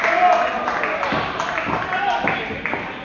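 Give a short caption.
Players calling and shouting to each other in a large echoing hall during an indoor cricket match, with several sharp knocks and thuds of the ball off the bat, the floor and the netting.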